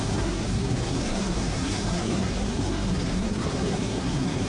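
Vintage Lisbon tram rolling along its street rails, heard from aboard: a steady low rumble of the wheels and running gear.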